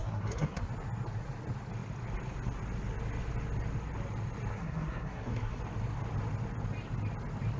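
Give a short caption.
Steady low rumble of a car on the move, heard inside the cabin: engine and road noise.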